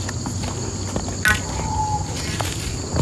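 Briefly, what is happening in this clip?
Footsteps on a dirt forest trail, a few soft thuds, against a steady high-pitched chorus of insects. A single sharp knock.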